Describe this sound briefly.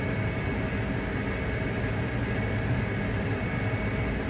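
John Deere CP690 cotton picker running while picking, heard from inside its cab: a steady engine and machinery drone with a strong low hum.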